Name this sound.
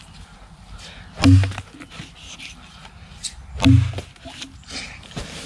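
axe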